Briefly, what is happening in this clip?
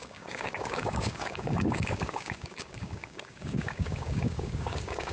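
Goat head gravy boiling in a large iron kadai over a wood fire, bubbling steadily.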